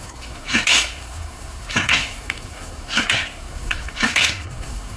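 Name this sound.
airsoft gun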